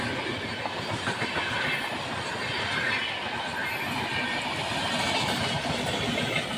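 Indian Railways LHB passenger coaches passing close by at speed: a steady rumble of wheels on rail with rapid clickety-clack over the rail joints, easing off near the end as the tail of the train goes by.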